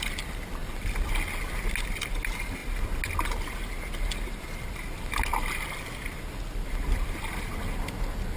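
Kayak paddle strokes splashing in calm water every second or two, with a few sharp clicks and knocks in among them.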